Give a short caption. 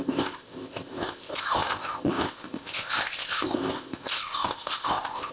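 Someone biting and chewing chunks of white ice: a dense, continuous run of crisp crunches and crackles, close on a clip-on microphone.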